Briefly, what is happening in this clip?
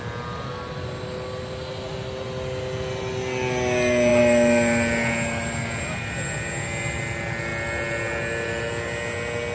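Mini Funtana radio-controlled model aerobatic plane's motor and propeller buzzing in flight, the pitch rising and falling with throttle and manoeuvres.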